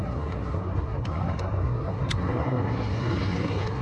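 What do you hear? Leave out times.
Fishing boat's engine running steadily with wind on the microphone, and a few light clicks scattered through it.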